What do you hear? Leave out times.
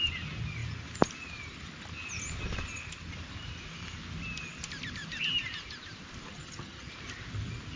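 Small songbirds chirping and calling in short notes over a steady hiss of light rain.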